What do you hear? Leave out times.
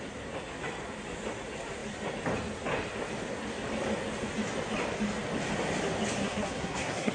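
Narrow-gauge steam locomotive 'Plettenberg' working, its exhaust beating in a steady rhythm over a hiss of steam.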